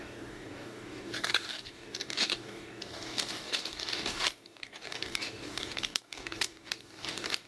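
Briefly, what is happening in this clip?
Plastic packaging crinkling and rustling in several short spells as blister-packed keychains and bagged toy figures are handled, over a steady low hum.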